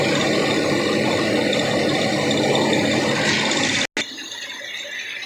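Tractor-powered rice mill running: belts, pulleys and the hulling machinery give a loud, steady mechanical clatter. About two-thirds of the way through it cuts off abruptly, leaving only a much quieter background.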